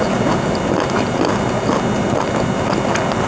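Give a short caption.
Close-miked mouth sounds of chewing and biting chicken pulled off a drumstick, with many short, irregular crunches and clicks.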